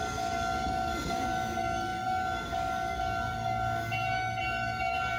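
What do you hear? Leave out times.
Japanese level-crossing warning alarm ringing steadily on one pitch.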